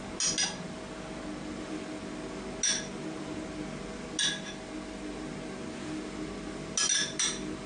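A metal teaspoon clinking against a small glass bowl of milk: about seven light, ringing taps, singly and in pairs, with a quick run of three near the end.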